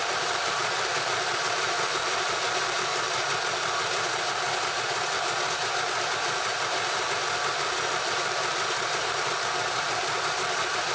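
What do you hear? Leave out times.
Manual metal lathe running steadily, a tool bit cutting the spinning metal workpiece.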